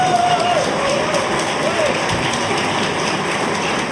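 A large audience applauding steadily in a hall, with a voice or two rising above the clapping in the first couple of seconds.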